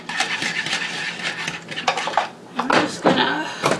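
A wire whisk scraping and ticking quickly in a pot of soup, whisking it smooth. About three seconds in comes a sharp clank, the loudest sound, then a couple more knocks.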